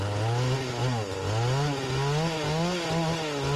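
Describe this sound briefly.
Two-stroke gas chainsaw being pull-started.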